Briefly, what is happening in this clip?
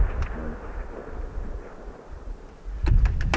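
M2 .50 caliber heavy machine gun on a tripod firing.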